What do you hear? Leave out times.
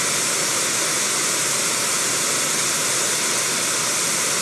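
Steady rush of river rapids, water pouring over rocks in a continuous, unchanging roar of white water.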